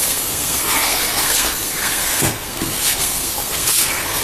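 Cloth wiping a wet plastic headlight lens dry: faint rubbing and swishing strokes, with two soft knocks about halfway through and a short swish near the end.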